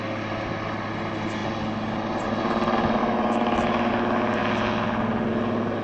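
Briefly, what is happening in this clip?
Helicopter flying low overhead.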